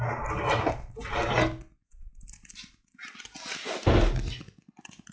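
A large plywood sheet being lifted, scraped along and knocked about as it is set aside, with one loud thud about three and a half seconds in.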